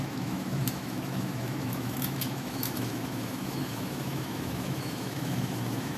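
Thick brinjal masala simmering in an open pan on a gas stove: a steady soft sizzle with a low hum underneath and a few small sharp pops between about a half and two and a half seconds in. The oil has separated out of the masala, the last cooking stage.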